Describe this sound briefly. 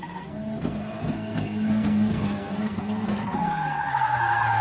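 Nissan 240SX (S13) with a turbocharged KA24E four-cylinder drifting, the engine revving up and falling off again and again over the squeal and hiss of sliding tyres.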